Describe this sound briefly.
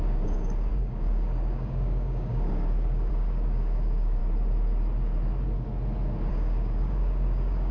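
Farm tractor engine running steadily, a deep even drone.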